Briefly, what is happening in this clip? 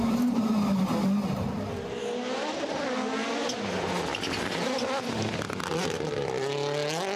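Rally car's turbocharged four-cylinder engine revving hard at speed, its pitch climbing and dropping back several times through gear changes, with tyre and gravel noise.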